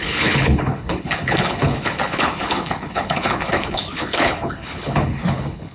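Small handling noises of eating at a table: scattered light clicks and taps from a fork on a paper plate, with paper napkin handling. There is one sharper click about four and a half seconds in.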